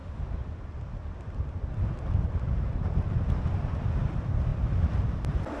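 Wind buffeting the microphone, a loud gusty rumble that eases off near the end.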